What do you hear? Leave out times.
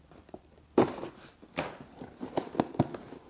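A cardboard box being opened: a knife slits the packing and the cardboard flaps are pulled apart, giving a run of sharp, irregular cracks and clicks with rustling between them.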